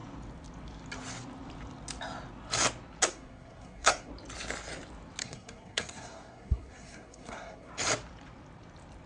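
Close-miked slurping of saucy glass noodles, heard as about half a dozen short, sharp wet slurps and mouth smacks. Softer chewing sounds come in between them.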